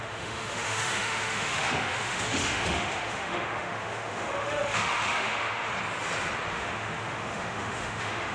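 Hockey skates scraping and carving on rink ice, with two louder hissing scrapes and a sharp knock about two and a half seconds in.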